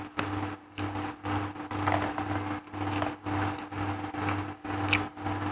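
A low hum pulsing on and off about twice a second over a steady higher tone, with faint clicks and rustles scattered through.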